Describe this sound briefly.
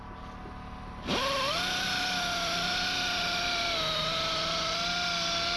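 Mini pneumatic sander with a 320-grit disc sanding kerb damage on an alloy wheel rim, a steady high whine.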